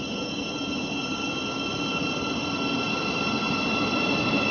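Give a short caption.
Thameslink Class 700 Desiro City electric multiple unit running past the platform: a steady electric whine of several tones over wheel-on-rail rumble.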